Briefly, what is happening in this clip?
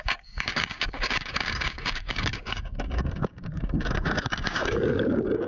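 Scuba gear knocking and rubbing against the camera as a diver slides off a dock into the water.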